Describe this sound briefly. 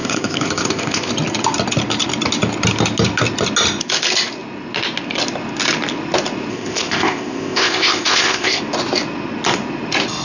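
Kitchen preparation sounds: eggs and utensils clinking and tapping against a glass Pyrex measuring jug.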